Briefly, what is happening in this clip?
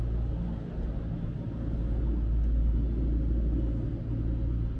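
Steady low rumble and hum of an aerial ropeway station's machinery running, the cable wheels turning the haul rope.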